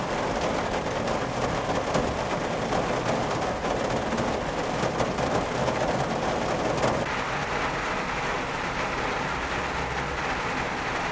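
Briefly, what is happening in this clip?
Rain drumming steadily on a parked car's roof and windshield, heard from inside the cabin.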